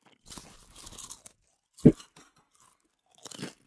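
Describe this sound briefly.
Close-up chewing and crunching of chicken feet.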